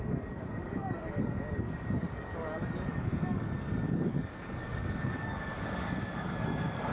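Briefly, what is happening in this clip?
Boeing 747-400 on landing approach, its turbofan engines giving a steady high whine over a rushing jet noise.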